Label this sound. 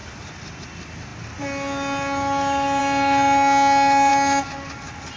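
diesel locomotive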